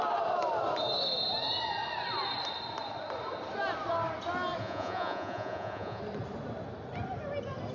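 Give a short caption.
Basketball bouncing on a hardwood gym floor, the knocks echoing in a large hall, with players' voices. A brief high steady whistle tone sounds a few times.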